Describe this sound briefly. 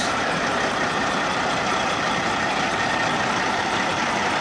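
Caterpillar C15 Acert 14.6 L inline-six twin-turbo diesel in a Kenworth T2000 semi truck running steadily.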